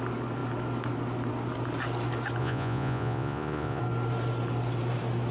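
A steady low hum, with a few light clicks scattered through the first half and a faint thin tone in the middle.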